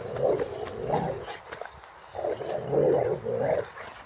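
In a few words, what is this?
dog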